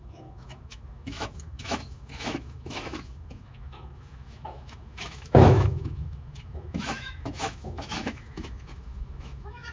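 Scattered soft knocks and shuffles, with one loud thump a little past halfway through that dies away over about half a second.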